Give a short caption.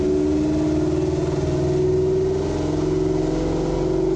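A 2012 Ford Mustang Boss 302's 5.0 L V8, tuned for E85, making a full-throttle pull on a chassis dyno.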